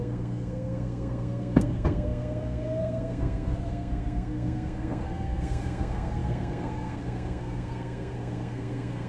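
Hankyu 6000-series electric train running, its traction motor and gear whine rising steadily in pitch as it gathers speed, over a steady low rumble. One sharp knock about one and a half seconds in.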